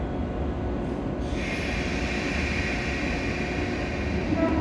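JR 117 series electric train standing at the platform before departure, its equipment running with a steady low hum. A steady hissing noise comes in about one and a half seconds in and carries on.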